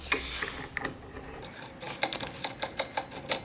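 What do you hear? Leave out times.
Ratcheting wrench clicking rapidly as it tightens the bolt that holds a large contact wheel on its axle. Before that come a few scattered clicks and knocks as the wheel is fitted onto the shaft.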